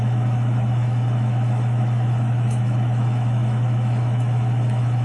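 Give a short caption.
Steady low hum of a fan or similar room appliance.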